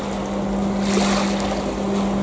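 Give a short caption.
Steady low drone of ship engines from a large container ship and the tug alongside her as they pass close by.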